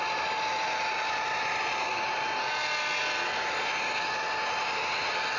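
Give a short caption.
HO scale model train running along the track, a steady rolling noise of wheels on rail with a constant high whine.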